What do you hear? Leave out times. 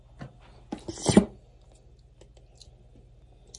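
Plastic squeeze bottle of Hidden Valley bacon ranch dressing being squeezed.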